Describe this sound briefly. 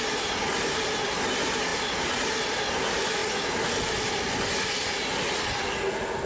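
Class 390 Pendolino electric train passing at speed.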